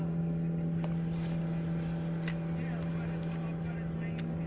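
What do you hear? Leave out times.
Bass boat's electric trolling motor humming steadily at a low pitch.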